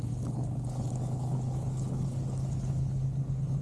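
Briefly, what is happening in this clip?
Harley-Davidson V-twin motorcycle engine running at a steady cruise, a constant low drone, with wind and road hiss on the ride through rain.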